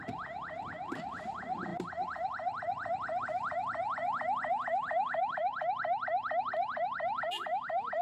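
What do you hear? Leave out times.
Ambulance siren in yelp mode.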